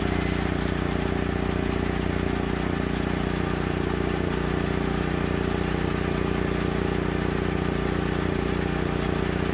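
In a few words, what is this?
generator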